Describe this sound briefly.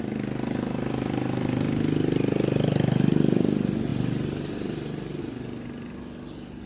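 A motor vehicle passing by.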